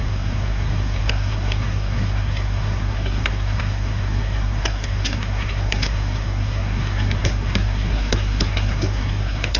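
Irregular clicking and tapping on a computer keyboard, over a steady low mains hum.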